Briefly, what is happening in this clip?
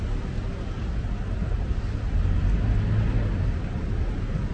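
City street ambience of passing traffic: a steady low rumble of engines and tyres that swells a little now and then.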